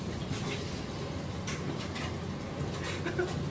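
Steady background hum with a few faint, short clicks.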